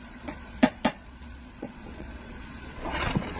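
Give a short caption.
Clanks and clinks of a metal cooking pot and its lid being handled as boiled rice is lifted out.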